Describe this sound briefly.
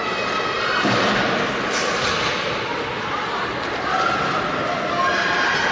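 Echoing indoor ice hockey rink during play: high-pitched shouts and calls from voices in the arena run throughout.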